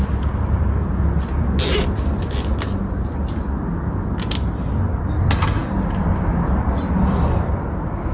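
Hands working a bicycle gear outer cable into the frame's cable guides by the rear derailleur: a few light clicks and scrapes of cable and plastic, over a steady low background rumble.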